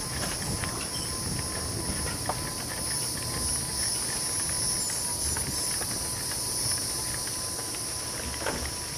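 Steady high-pitched chorus of insects trilling without a break, over a low rumble of wind and road noise from the moving trike.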